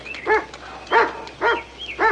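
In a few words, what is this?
dog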